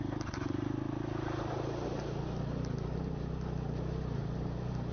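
Small 150 cc single-cylinder motorcycle engine running steadily, its note shifting lower about one and a half seconds in.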